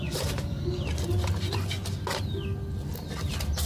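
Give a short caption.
Hands handling a raw whole chicken while stuffing it with leaves and lemongrass: scattered wet clicks and rustles against a steady low hum.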